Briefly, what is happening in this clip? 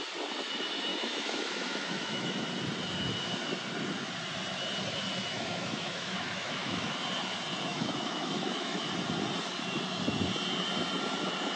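Airplane engines running steadily with a faint high whine as the aircraft moves across the airfield, with uneven low rumbles of wind on the microphone.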